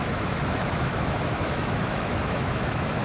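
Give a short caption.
Steady outdoor background rumble and hiss, with no bird calls standing out.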